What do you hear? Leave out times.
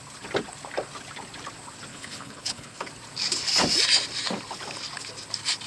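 Water slapping and splashing against the hull of a small wooden sailboat under way, in irregular knocks and gurgles.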